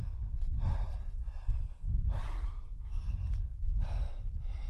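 A climber breathing hard with effort while pulling through a hard finger-crack climb: quick, forceful exhalations and gasps, about one every half second to a second, over a steady low rumble.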